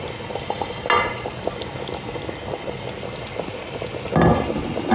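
Spicy gravy simmering in a steel pot with faint bubbling pops, and three sharp knocks, the first with a short ring, as a bowl of ground spices is tipped and knocked against the pot about one, four and five seconds in.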